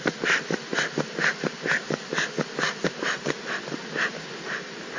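Bee smoker bellows being pumped steadily, about two puffs a second. Each squeeze gives a short hiss of air and smoke, with a soft knock from the bellows in between.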